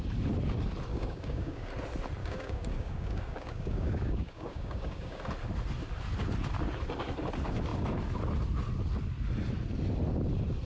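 Wind buffeting the action-camera microphone over the continuous rumble and rattle of a Haibike AllMtn 6 electric mountain bike rolling fast down snow-covered, frozen ground.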